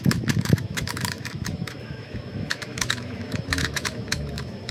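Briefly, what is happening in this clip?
Hard plastic pieces of a DIY stamp printing kit clicking and clattering as they are handled and set down in the kit's plastic case.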